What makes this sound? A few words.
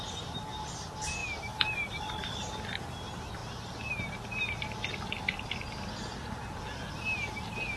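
bird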